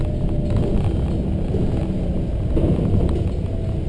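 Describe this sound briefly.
A Volvo B7RLE bus running on the road, heard from inside: its diesel engine and drivetrain rumble steadily.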